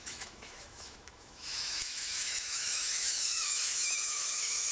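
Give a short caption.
LuminAID inflatable solar lantern bag being blown up: a loud steady hiss of air rushing in.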